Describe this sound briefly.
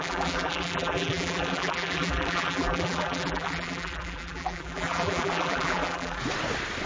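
Ocean waves breaking and washing up a beach. The surf swells and fades in about six surges over the half-minute.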